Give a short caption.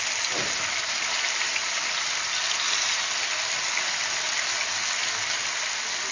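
Masala-coated korameenu (murrel) fish slices shallow-frying in hot oil.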